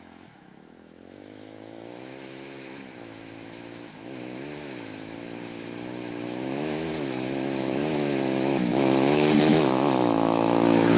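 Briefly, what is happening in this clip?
Motorcycle approaching, its engine revs rising and falling as it comes.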